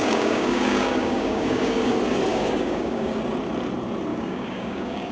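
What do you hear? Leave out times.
A pack of stock cars racing on a dirt oval, their engines making a steady, continuous drone.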